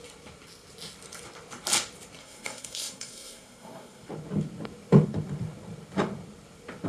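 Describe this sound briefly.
Hands handling a plastic-wrapped 3D printer enclosure: scattered knocks, taps and rustling of the plastic film.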